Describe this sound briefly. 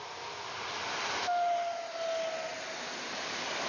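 Passenger multiple-unit train approaching, its running noise growing steadily louder.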